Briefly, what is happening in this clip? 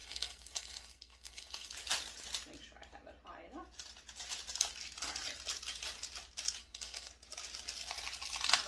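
Plastic wrapper of a store-bought rolled pie crust crinkling and tearing as it is pulled open by hand.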